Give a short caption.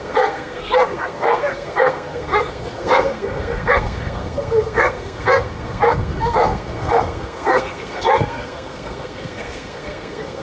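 A dog barking repeatedly.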